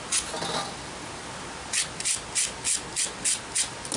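A sanding stick rubbed back and forth on a small plastic model-kit part in short, hissy strokes. Two strokes at the start, a pause, then a quick run of about seven strokes, roughly three a second.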